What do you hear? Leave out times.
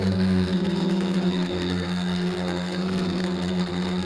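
Quadcopter's electric motors and propellers whirring steadily, heard from the aircraft itself, their pitch drifting slightly as it manoeuvres.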